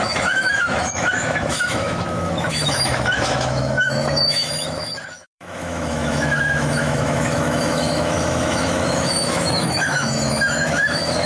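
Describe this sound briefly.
Caterpillar D6 crawler bulldozer ripping sandstone: its diesel engine runs under heavy load, the pitch rising and falling, while the steel tracks squeal and clank.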